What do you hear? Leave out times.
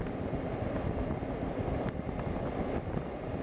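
Passenger train running on the rails, heard from an open carriage window.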